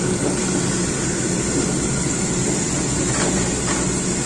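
A steady, even hiss with a faint click right at the start.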